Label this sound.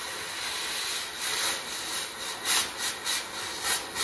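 cutting torch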